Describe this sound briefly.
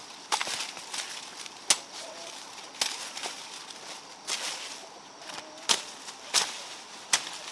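A hoe chopping into stony soil and through weeds and dry sunflower stalks.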